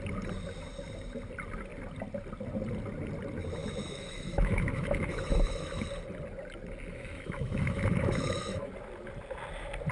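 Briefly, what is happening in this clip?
Scuba diver breathing through a regulator underwater.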